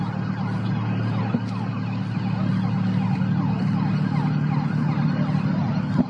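Emergency vehicle sirens sounding over a steady low hum.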